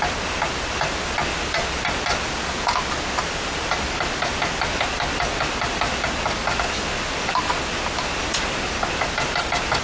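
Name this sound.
tapping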